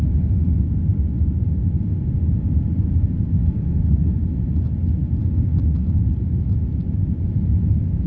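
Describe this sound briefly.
Steady low rumble of a jet airliner's engines and rushing air heard inside the cabin during the climb after takeoff, with a faint steady whine above it.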